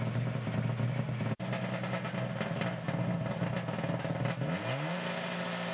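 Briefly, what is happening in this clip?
Subaru Impreza rally car's turbocharged flat-four engine running at a steady idle.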